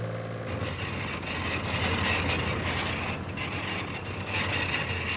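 Fishing boat's deck hauler (winch) running: a steady low hum with a busy mechanical clatter over it. It starts about a second in and stops just before the end.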